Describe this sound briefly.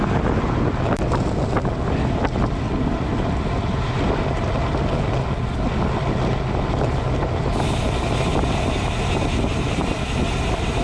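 Steady wind rumble buffeting the microphone of a camera on a moving bicycle, mixed with tyre noise on a wet road.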